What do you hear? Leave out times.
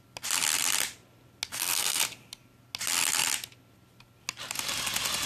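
Lego Technic drivetrain of L and XL electric motors, gears and a differential, switched on in pulses. First about eight short, loud bursts of gears straining and skipping as the two L motors, too weak to turn the differential and back-drive the unpowered XL motors, force parts out of place.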